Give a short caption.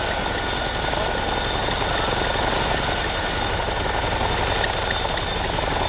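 Boeing CH-47F Chinook helicopter running on the ground: its Honeywell T55 turboshaft engines give a steady, high whine over a constant loud rush of rotor and engine noise.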